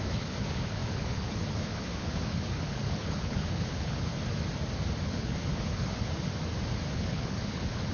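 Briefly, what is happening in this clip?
Waterfall rushing into a plunge pool: a steady, loud noise of falling and churning water with a deep low rumble.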